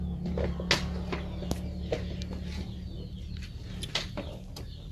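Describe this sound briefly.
Birds chirping in the background, with scattered small clicks and taps close by.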